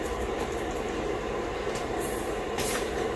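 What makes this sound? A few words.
glitter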